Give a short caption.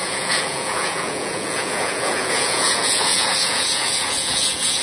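A pet grooming dryer blowing a steady rush of air from a handheld nozzle.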